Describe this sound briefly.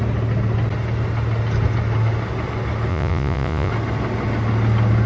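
Komatsu D31A bulldozer's diesel engine running steadily with a low drone.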